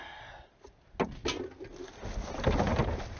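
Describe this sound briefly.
Household rubbish being sorted by hand in a dumpster: plastic bags and wrappers rustling and crinkling, with plastic bottles and containers knocking against each other and the plastic wheelie bin.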